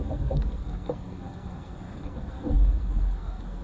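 Canoe moving on a calm river: soft paddle and water sounds over a steady low rumble, with one louder low bump about three seconds in.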